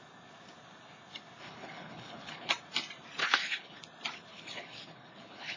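Scissors cutting through old book paper: a few sharp snips with paper rustling, starting about halfway in.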